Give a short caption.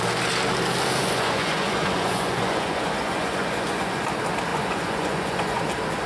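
Steady rumble of a freight train with diesel locomotives at a grade crossing.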